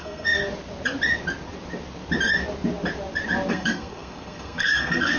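Marker squeaking on a whiteboard in a series of short strokes as letters are written. The squeaks come in quick clusters with brief gaps between them.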